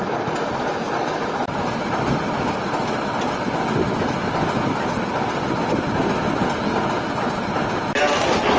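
Alco diesel switcher locomotive idling at a standstill, a steady, loud engine rumble. Near the end the sound cuts abruptly to a different scene.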